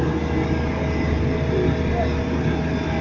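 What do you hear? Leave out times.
Heavy diesel engines of a tipper lorry and an asphalt paver running steadily.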